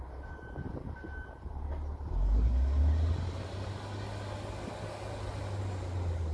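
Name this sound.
reversing alarm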